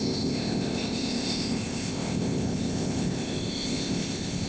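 Steady low rumble and hiss heard inside the passenger car of a Stockholm metro C6 train, with a faint high-pitched whine in the first couple of seconds and again near the end.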